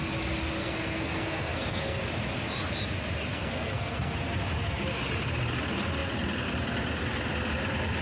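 Steady street traffic noise from cars and a truck moving slowly in dense traffic, even throughout with no single event standing out.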